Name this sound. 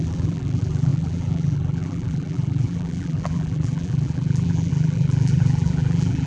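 engine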